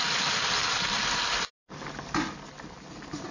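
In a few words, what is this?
cooking pot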